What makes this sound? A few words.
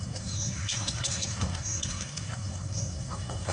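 dry leaves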